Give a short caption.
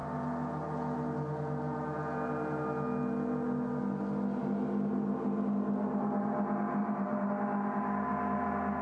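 Portable gong ringing continuously in a dense wash of many overlapping tones.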